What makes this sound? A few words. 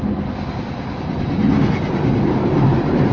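road roller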